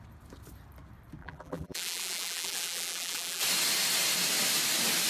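Hair dryer blowing on a dog, a loud, steady rushing hiss of air that starts suddenly about two seconds in. Before it there are only faint, quiet sounds.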